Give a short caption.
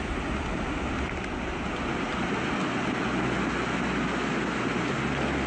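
Muddy water rushing and churning as swamp ground collapses into a sinkhole, slowly growing louder.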